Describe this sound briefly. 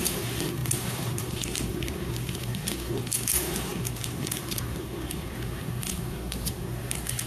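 Metal watch bracelet with a hidden deployant clasp being shaken and flexed by hand: the links clink and rattle in short bursts, with sharp clicks as the clasp snaps open. The clasp will not stay latched because its small gripping tabs do not protrude far enough.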